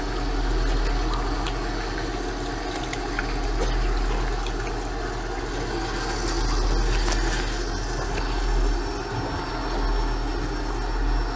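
Tap water running steadily into a sink as a hand is rinsed under it, over a low rumble that swells and fades several times.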